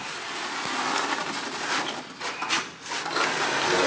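Hand trowel scraping across a bare floor in sweeping strokes, spreading carpet adhesive.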